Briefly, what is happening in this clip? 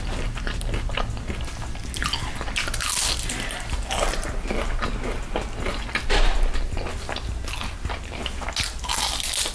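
Close-miked chewing of crunchy fried hot Cheeto-crusted seafood, in three loud bouts of crunching with quieter chewing between.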